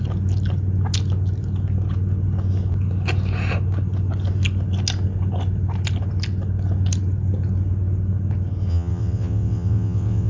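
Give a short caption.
Close-miked eating: chewing and biting with scattered sharp crunchy clicks, a few of them loud, over a steady low hum.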